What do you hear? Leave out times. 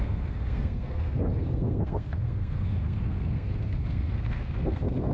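Downhill mountain bike ridden at race speed, heard from a helmet-mounted camera: steady wind buffeting the microphone over tyres rumbling on dry dirt and rocks, with frequent sharp knocks and rattles from the bike over bumps.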